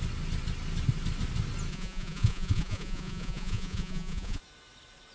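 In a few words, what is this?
rumble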